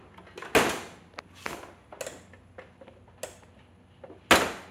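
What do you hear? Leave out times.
Plastic clicks and knocks from handling the document feeder of a Canon imageRUNNER Advance C2030 copier.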